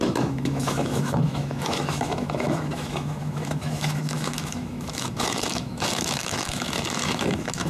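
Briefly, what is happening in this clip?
Cardboard phone box being opened.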